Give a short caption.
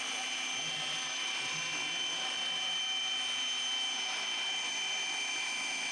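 Radio-controlled scale MD 500 model helicopter hovering low and setting down, its motor and rotor giving a steady high whine.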